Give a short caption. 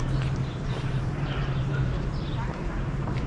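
Outdoor walking ambience: indistinct voices of passers-by and footsteps.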